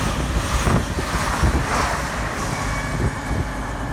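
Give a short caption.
Class 222 Meridian diesel multiple unit passing close by: a steady diesel engine hum under a loud rush of wheels and air that swells as the cars go past.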